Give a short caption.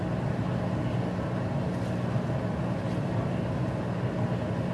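A steady mechanical hum runs throughout.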